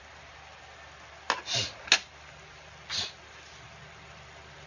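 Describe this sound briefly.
A spoon clinking and scraping against a frying pan while sautéed crab paste is stirred.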